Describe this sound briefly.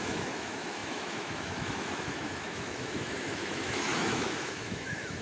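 Black Sea surf breaking and washing over the shallows, swelling and easing as each wave comes in, with wind buffeting the microphone.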